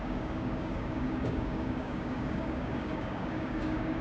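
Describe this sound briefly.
Moving walkway running, a steady mechanical hum with a few steady droning tones.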